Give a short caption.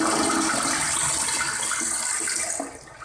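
Crane Galaxy toilet flushing.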